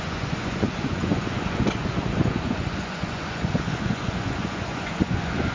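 Wind buffeting the microphone in uneven low rumbles, over a steady hiss of street traffic noise.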